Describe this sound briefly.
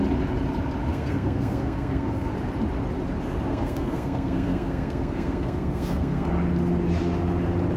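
Steady rumble of road traffic on a busy city street.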